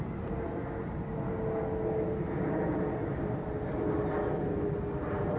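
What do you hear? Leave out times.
Jet airliner passing overhead: a steady low rumble with an engine whine that slowly falls in pitch.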